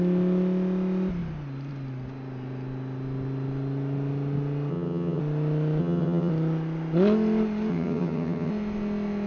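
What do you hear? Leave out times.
Audi R8's V10 engine on its stock exhaust at light throttle.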